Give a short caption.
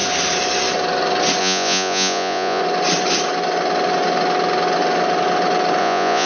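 Bridgeport EZ Trax CNC mill running, its 3/4-inch four-flute end mill circle-interpolating a combustion chamber in an aluminium VW cylinder head.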